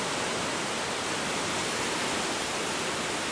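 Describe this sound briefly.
Steady, even roar of breaking ocean surf.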